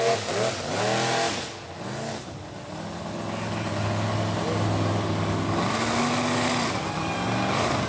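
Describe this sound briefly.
Chevy mega mud truck's engine revving hard in the mud pit, its pitch climbing and dropping again and again as the driver works the throttle.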